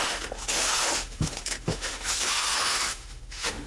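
Cardboard and wrapping of a sealed box of trading cards being torn open and crinkled: a dense rustling for about three seconds, with a couple of light knocks in the middle.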